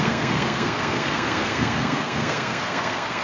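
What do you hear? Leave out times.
Heavy rain pouring steadily onto a roof.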